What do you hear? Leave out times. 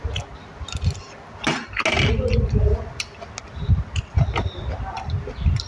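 Close-up eating and handling noises: a metal spoon clinking and scraping against a stainless-steel serving tray.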